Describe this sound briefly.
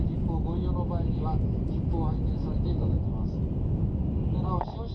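Cabin noise of a Shinkansen bullet train running at speed: a steady low rumble, with indistinct voices talking throughout.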